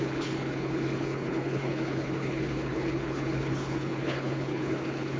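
A steady low mechanical hum, with a few faint soft crunches of chewing.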